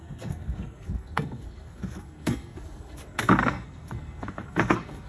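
A propane tank cover being handled and fitted over the tank: a series of about six separate knocks and clatters, the loudest a little past the middle.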